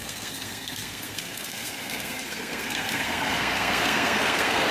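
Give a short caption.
Steady rain falling on pavement, with scattered close drops ticking sharply.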